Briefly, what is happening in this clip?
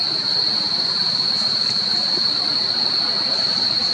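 Insects droning in a steady, high-pitched chorus that does not let up, over a hiss of forest background.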